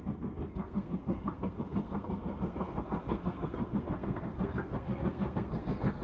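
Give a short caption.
GWR pannier tank steam locomotive working a goods train.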